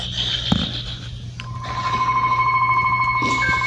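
A steady high tone begins about one and a half seconds in and is joined by a second, higher steady tone.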